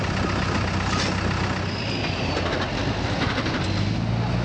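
Heavy equipment's engine running close by, a steady mechanical hum that grows louder near the end, with a reversing beeper sounding a couple of times at the start.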